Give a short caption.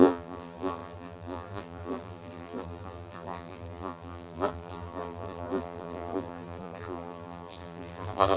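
Chewing and crunching of a crunchy whole-grain cereal bar.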